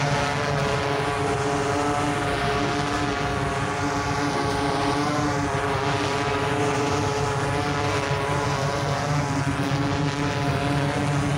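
Steady motor drone with several held tones, unchanging throughout, and a hiss above it that slowly sweeps up and down in pitch.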